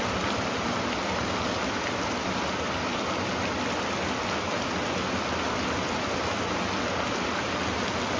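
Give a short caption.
Steady rain falling, an even, unbroken hiss of rainfall.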